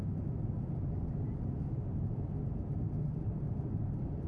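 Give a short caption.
Steady low roar of an Airbus A350-900 in flight, heard inside the passenger cabin: its Rolls-Royce Trent XWB engines and the rush of air past the fuselage.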